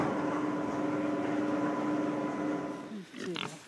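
Steady outdoor background noise with a faint low hum, then near the end a short grunt from pigs.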